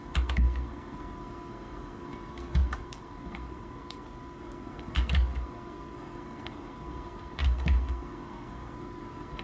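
Computer mouse buttons and keyboard keys clicking in four short clusters, about two and a half seconds apart, each with a dull knock, over a faint steady hum.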